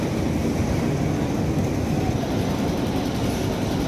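Loud, steady low rumble of fishing-harbour noise, like engines running, with no distinct events.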